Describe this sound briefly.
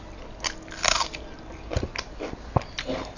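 Close-up eating sounds of a person chewing a mouthful of rice and dal eaten by hand: irregular wet smacks, clicks and small crunches throughout.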